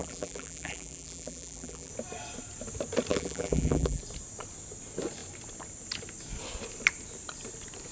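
Sipping a drink through a straw: faint sucking with scattered small clicks, and a short, louder slurp about three and a half seconds in, over a steady high background hiss.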